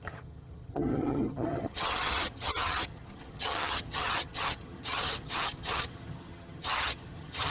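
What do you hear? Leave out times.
Black spray paint hissing from a nozzle in about twenty short bursts, some in quick runs of three or four, as a metal part is coated.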